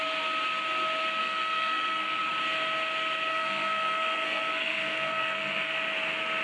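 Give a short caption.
Wolf 12-VR ceiling blaster with vacuum blast recovery running against a concrete ceiling.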